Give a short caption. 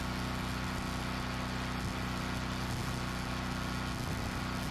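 A small engine running steadily at constant speed, with the crackling hiss of a MIG welder's arc as a steel pole is welded at its base.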